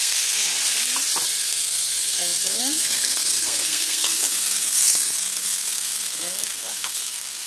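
Scraped corn kernels and garlic frying in hot oil, sizzling steadily, stirred with a spatula that clicks against the pan now and then; the sizzle eases off a little near the end.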